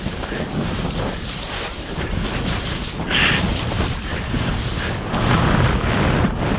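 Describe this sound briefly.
Wind rushing over the microphone and skis sliding and scraping on snow during a fast run down a steep chute. The rush is continuous.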